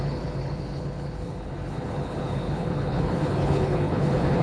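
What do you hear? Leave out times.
Cabin noise of an Airbus A321 in flight on descent, heard from a window seat over the wing: a steady rush of airflow with the low hum of its CFM56-5B engines running.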